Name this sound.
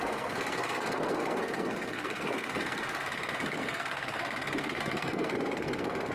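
tractor engine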